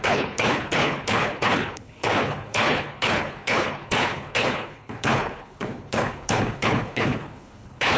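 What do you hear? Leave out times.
Wooden hammer handle, clamped in a bench vise, being worked by hand with an abrasive.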